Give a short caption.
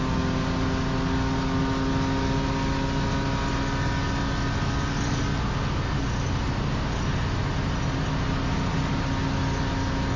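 BMW E36 325i's M50B25 2.5-litre inline-six, fitted with aftermarket headers and exhaust, accelerating, heard from inside the cabin.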